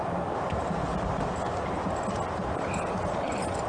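Honour-guard soldiers' boots striking stone paving as they stamp and march in drill: a series of short, hard footfalls.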